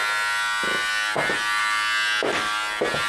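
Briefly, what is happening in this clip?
Corded electric hair clippers running with a steady buzz as they cut hair close to the scalp.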